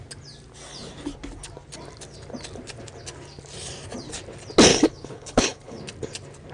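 Close-up eating sounds of rice and oily mutton fat curry eaten by hand: wet chewing and lip-smacking with many small clicks, and fingers squelching through the rice. A loud sudden mouth sound comes about four and a half seconds in, with a shorter sharp one just after.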